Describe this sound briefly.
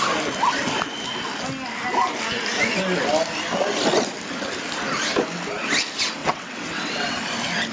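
Radio-controlled monster trucks' electric motors whining and revving up and down as the trucks drive through wet mud, with scattered knocks from the trucks.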